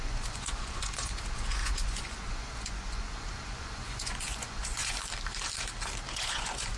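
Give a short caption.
Dry, papery onion skin crackling and rustling as it is peeled off by hand, in several spells, with a few sharp knocks on the wooden cutting board.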